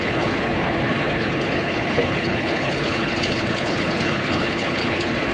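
Heavy truck engines running steadily with a constant hum: a truck-mounted concrete boom pump working during a concrete pour, with a concrete mixer truck feeding it.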